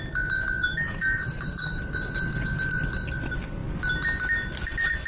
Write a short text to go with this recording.
a herd of curious goats is approaching the recordist, who himself became curious about ringing bells from afar, (Sony PCM D50, Primo EM172)